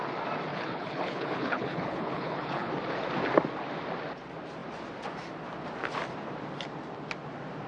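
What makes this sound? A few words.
ocean surf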